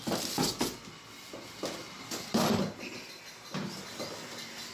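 Handling clatter from a hard plastic chainsaw carry case and the clear plastic bag around the saw: crinkling and several knocks as the saw is lifted out, with the loudest knock about two and a half seconds in.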